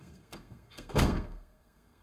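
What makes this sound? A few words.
doorbell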